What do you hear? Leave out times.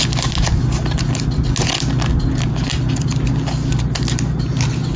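Trading cards handled with scattered light clicks and taps.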